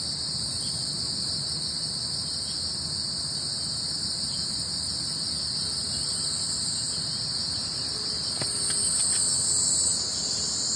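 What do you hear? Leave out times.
Steady chorus of insects: a continuous high, shrill buzz.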